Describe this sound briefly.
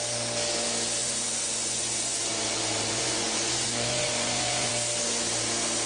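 Homemade 2x72 belt grinder running steadily, its motor humming under the hiss of the abrasive belt as a knife handle is ground to profile. The grinding hiss swells and eases as the handle is pressed on and worked.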